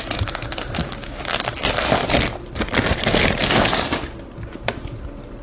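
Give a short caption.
Gold tissue paper crinkling and rustling as a slabbed trading card is unwrapped from it, with a few sharp clicks from handling the hard plastic card case.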